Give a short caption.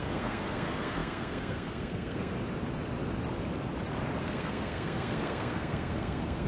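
Rough surf breaking among rocks: a constant low rumble of the sea.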